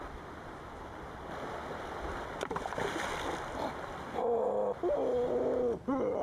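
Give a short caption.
River water running steadily.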